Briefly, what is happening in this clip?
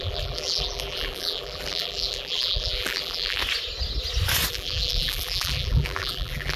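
Small birds chirping again and again over a low outdoor rumble.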